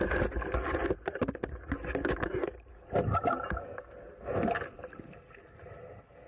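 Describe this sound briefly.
Underwater sound through a speargun-mounted camera: a muffled water rumble with frequent knocks and scrapes as the gun and diver push through submerged reed stalks.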